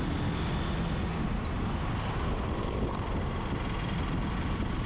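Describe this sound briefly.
Steady wind and road noise from a vehicle travelling along a paved road, with its engine running underneath.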